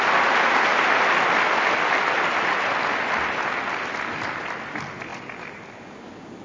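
Arena audience applauding a skater just announced, the applause fading away about two and a half to five and a half seconds in.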